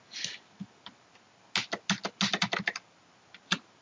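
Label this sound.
computer mouse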